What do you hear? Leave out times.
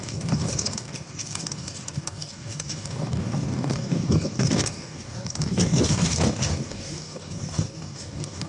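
Bicycle ridden over a rough, leaf-covered dirt trail: tyres crunching through dry leaves.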